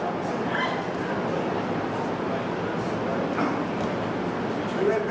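A crowd of spectators talking and calling out in a large hall, with short high-pitched shouts over steady background noise.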